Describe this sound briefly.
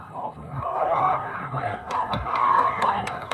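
Shouts and calls from players and people at a high school soccer game, loud and high-pitched with no words made out.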